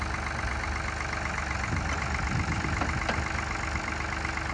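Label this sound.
tractor engine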